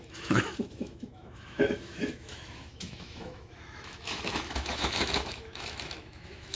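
Plastic zip-top bag crinkling and rustling as it is handled and its seal is pressed, with scattered light clicks and knocks.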